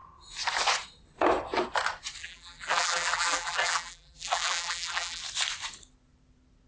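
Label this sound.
cordless drill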